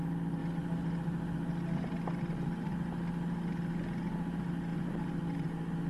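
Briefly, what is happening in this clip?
Car engine running at a steady, even pitch as the car rolls slowly along a dirt road.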